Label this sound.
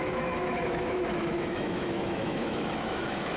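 freight train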